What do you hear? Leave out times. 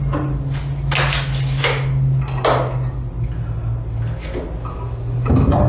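Claw hammer nailing a blue plastic electrical box to a wooden wall stud. After a quieter start.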